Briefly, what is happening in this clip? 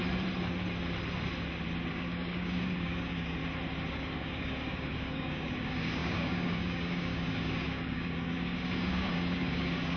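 Plasser & Theurer 09-3X track tamping machine at work: a steady diesel-and-hydraulic drone.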